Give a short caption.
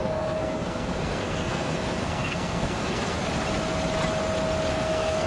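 Case IH 150 tractor running as it pulls a seeder sowing corn: a steady engine sound with a high, constant whine on top.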